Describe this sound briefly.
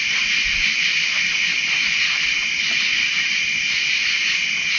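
Night insects, crickets or katydids, in a steady shrill chorus.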